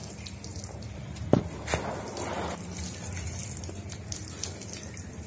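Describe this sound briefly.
Water from a garden hose splashing and dripping on wet paving stones where a baby elephant works the hose end with its trunk.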